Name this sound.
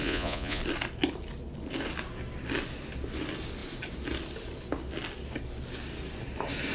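chewing chips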